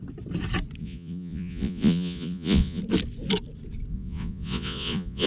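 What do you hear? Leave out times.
Knife cutting a whole baitfish into cut bait on a cutting board: a string of short crunches and scrapes as the blade goes through the fish and hits the board.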